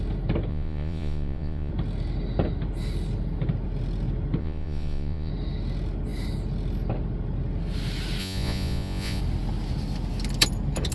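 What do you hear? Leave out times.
Distant fireworks going off in scattered bangs and pops over a steady low rumble.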